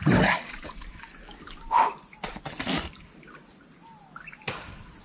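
Water splashing and dribbling in a shallow stream, with a few louder splashes and knocks, the loudest about half a second in and another about two seconds in.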